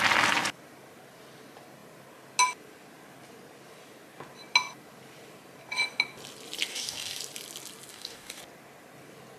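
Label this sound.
boiling soup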